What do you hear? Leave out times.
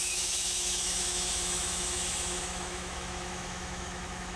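Heavy-haulage truck's diesel engine running steadily under a multi-axle load.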